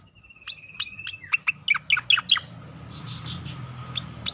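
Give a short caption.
Striated grassbird (cica koreng) singing in repeated phrases.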